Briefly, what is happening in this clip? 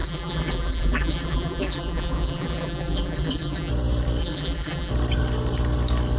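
Aquarium water dripping and trickling in quick, irregular small drips, over a steady low hum.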